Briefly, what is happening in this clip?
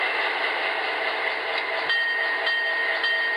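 The sound unit of an HO scale EMD F7 model locomotive plays a diesel engine running sound through its small onboard speaker while the model stands still.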